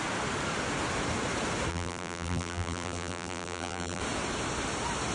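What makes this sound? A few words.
lightning and rain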